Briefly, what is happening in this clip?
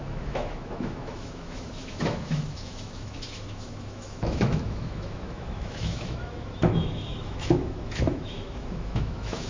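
Irregular knocks and thuds as a large cobia and a cleaver-like knife are handled on a wooden chopping block and steel counter, over a steady low hum.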